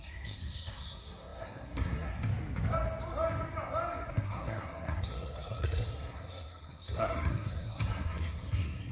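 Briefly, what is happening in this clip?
Basketball game sounds in a gym hall: the ball bouncing on the hardwood floor and players' and coaches' voices.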